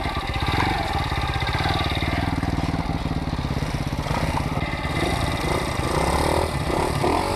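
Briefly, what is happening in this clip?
Single-cylinder four-stroke 160cc pit bike engine running steadily at speed.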